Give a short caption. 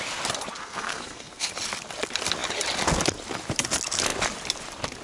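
Footsteps pushing through dry undergrowth: irregular rustling and crackling of leaves and twigs, with many sharp snaps.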